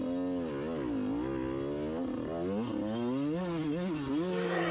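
Two-stroke TM Racing 100 minibike engine revving up and down over and over as the throttle is worked during an attempt at a steep hill climb.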